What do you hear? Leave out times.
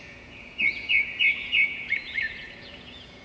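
Small birds singing. Quick high chirps and sweeping notes run throughout.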